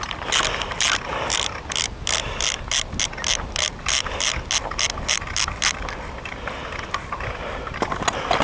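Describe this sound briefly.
Hand ratchet wrench working the bolts of an earth-wire suspension clamp on a high-voltage pylon, loosening the clamp.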